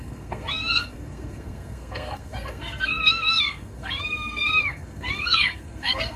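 Kitten meowing again and again, a series of high-pitched cries that rise and fall.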